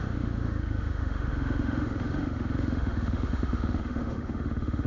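2023 KTM 450 XC-F's single-cylinder four-stroke engine running at low revs while the dirt bike is ridden slowly, each firing pulse distinct. The revs drop right at the start.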